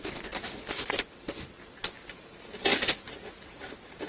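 A tortoise and a cat eating from a slice of watermelon: short, wet, crisp crunches of bites into the juicy flesh, irregular, with a louder cluster about a second in and another near three seconds.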